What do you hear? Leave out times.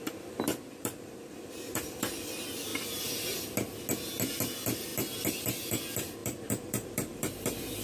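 Hand hammer striking a small metal piece on a bench anvil.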